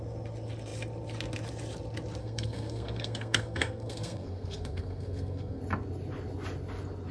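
Small clicks and light handling sounds over a steady low hum, with a few sharper clicks in the middle; everything cuts off suddenly near the end.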